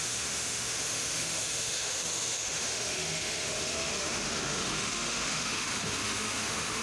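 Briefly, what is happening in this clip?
Road traffic on a wet street.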